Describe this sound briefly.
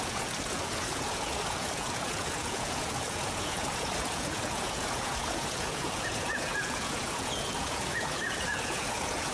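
Steady rush of flowing water, with birds calling over it.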